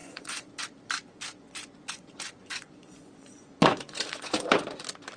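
Hand-twisted salt grinder cracking salt over the food in short crunchy clicks, about three a second, for some three seconds. About three and a half seconds in come a few louder knocks and clatters.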